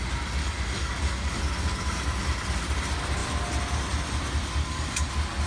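Freight train passing close, with a BNSF GE Dash-9 diesel locomotive working as a mid-train DPU rolling by among the cars: a steady, loud low rumble of the locomotive and wheels on the rails, with one short click about four and a half seconds in.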